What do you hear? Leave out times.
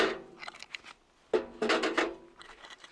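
Bark and birch-bark tinder being crumpled, torn and dropped by hand into a steel ammo-can stove.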